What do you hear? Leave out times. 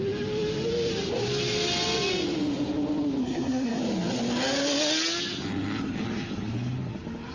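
Twin-engine Suzuki autocross buggy driven hard on dirt. Its engine note climbs and drops over and over as the driver goes through the gears and lifts off for corners.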